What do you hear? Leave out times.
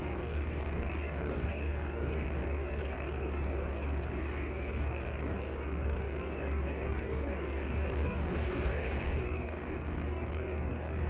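Paramotor engine and propeller running steadily at cruising power, loud and close.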